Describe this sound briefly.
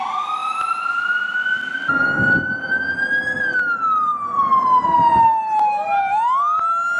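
Fire truck siren wailing.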